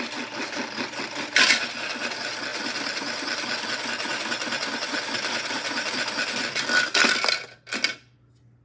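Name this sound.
rattling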